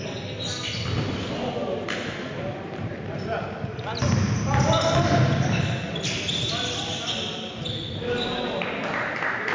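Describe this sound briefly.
Basketball bouncing on a hardwood gym floor during a game, with many short sharp bounces, mixed with players' voices and the echo of a large gym hall.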